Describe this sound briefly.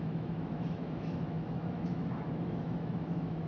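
Tram running along its route: a steady rolling rumble with a constant low hum.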